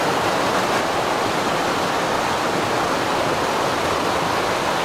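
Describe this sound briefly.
Steady rushing of running water.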